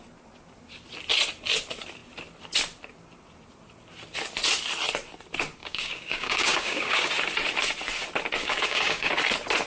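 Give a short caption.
Airmail paper envelope being handled and torn open: a few sharp paper crackles.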